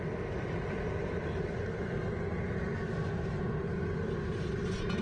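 Propane jet burner of an outdoor seafood-boil cooker running steadily under a large stockpot, heating the water back to a boil. A few short clinks near the end.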